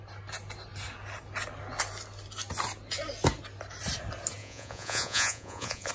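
Paper cutouts being slid and tapped over a laptop keyboard: an irregular run of scrapes and light clicks, over a steady low hum.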